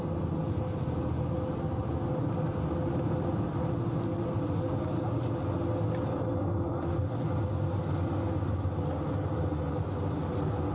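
Cabin noise inside an Airbus A220-300 on the ground after landing: its Pratt & Whitney geared turbofan engines humming steadily over a low rumble.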